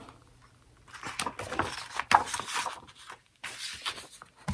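Paper pages of a large hardcover picture book rustling and flapping as they are flipped through quickly, with a couple of sharp knocks as the book is handled.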